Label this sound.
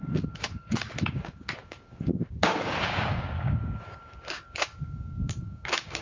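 rifle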